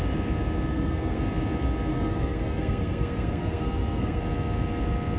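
Inside the cabin of an Airbus A320 climbing after takeoff: the jet engines and airflow make a steady drone, a deep rumble with several steady whining tones over it.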